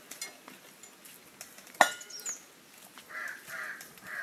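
A single sharp metallic clank with a brief ring, like a tin pail being knocked, about halfway through. Near the end a crow caws three times in quick succession.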